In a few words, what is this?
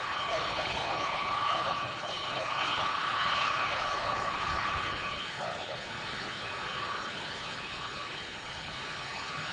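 jet engine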